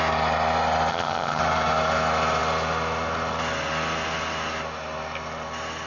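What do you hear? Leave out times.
Snowmobile engine running at a steady speed as the sled drives away, its sound fading steadily.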